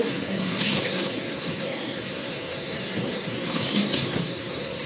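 Kitchen tap running into a sink while hands work under the water, with a few short, sharp sounds in the sink.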